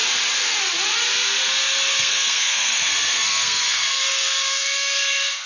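Yellow corded electric drill running and boring into a wall to make a mounting hole. It starts suddenly, its pitch dips and recovers about a second in, then it runs steadily and briefly eases off near the end.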